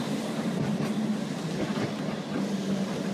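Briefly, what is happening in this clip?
Glasgow single-deck electric tram running on rails.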